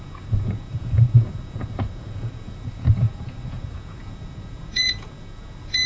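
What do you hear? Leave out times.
Split air conditioner's control board beeping as it takes remote-control presses.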